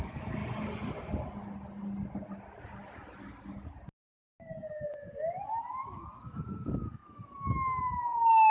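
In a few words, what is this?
siren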